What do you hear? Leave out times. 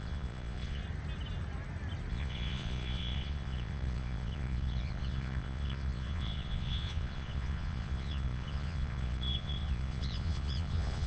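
Rural outdoor background by the water: a steady high-pitched trill, a few faint bird chirps and a low wind rumble.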